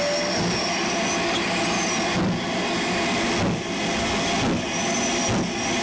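Train running on the heritage line: a steady loud rumble of wheels on track, with a faint knock about once a second and thin high wheel squeals now and then.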